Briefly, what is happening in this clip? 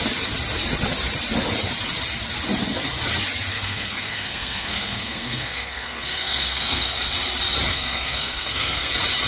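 Electric angle grinder cutting into a masonry wall: a steady high whine over a loud grinding hiss.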